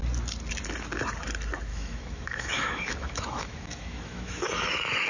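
Close-up eating sounds of grilled balut: scattered crackly clicks as fingers pick at the shell and the kimchi-cheese topping, then a hissy slurp at the opening of the duck egg near the end.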